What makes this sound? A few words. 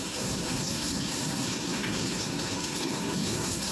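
water tap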